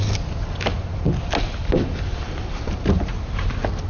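A spray bottle's hiss cuts off just after the start. Then come about six light, sharp clicks and taps as a squeegee card works along the edges of the freshly sprayed rear glass.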